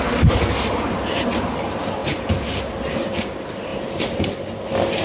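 Risen bun dough being kneaded by hand on a floured wooden board: faint soft rubbing and pressing, with one low thump about half a second in.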